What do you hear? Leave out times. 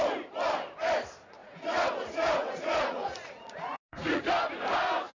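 Football players shouting together in unison, loud rhythmic bursts of men's voices.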